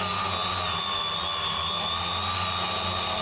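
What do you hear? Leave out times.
Electric motors and propellers of a small camera drone whining steadily, the pitch wavering slightly as the throttle changes.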